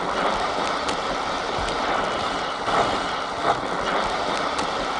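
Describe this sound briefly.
A steady hiss with faint scattered clicks and crackles.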